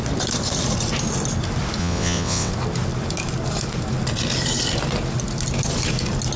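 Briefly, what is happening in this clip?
Lit charcoal fire crackling and hissing in short spells, with scattered sharp clicks and clinks of the coals being shifted with long fire chopsticks, over a steady low hum.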